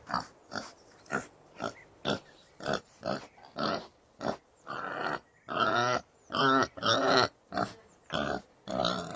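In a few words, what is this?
boar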